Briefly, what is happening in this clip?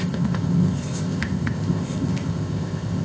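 A handful of light clicks and taps from hands handling a headphone stand's hard plastic base and its clear plastic packaging tray, over a steady low background hum.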